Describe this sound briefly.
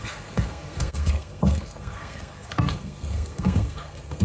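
Slices of fried steak being put into a pot of simmering sauce.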